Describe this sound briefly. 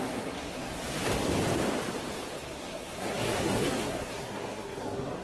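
Water rushing and churning in a sea turtle rehabilitation tank.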